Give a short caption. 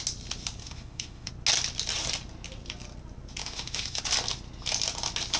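Baseball card pack wrapper being torn open and crinkled by hand, in irregular crackly bursts.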